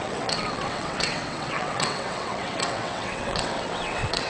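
A bird repeating a short, sharp, high chirp six times, about one every 0.8 seconds, each chirp dropping quickly to a brief clear note.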